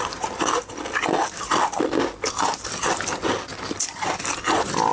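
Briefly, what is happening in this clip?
Frozen carbonated matcha ice cubes being bitten and chewed, a dense, irregular run of sharp crunches and cracks.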